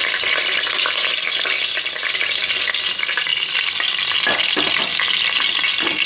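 Leftover chicken-frying oil sizzling and crackling in a kadai as it is poured in, with a dense patter of small pops and a few louder ones about four and a half and six seconds in.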